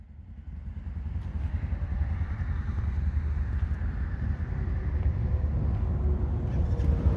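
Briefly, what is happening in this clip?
Wind buffeting the microphone.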